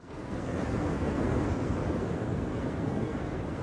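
Steady rushing water noise, like ocean surf or an underwater ambience, that swells in just after a cut and then holds evenly.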